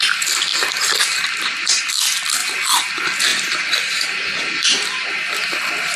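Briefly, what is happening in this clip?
Close, crisp crunching and chewing of crispy cicadas, bitten and chewed in irregular crunches.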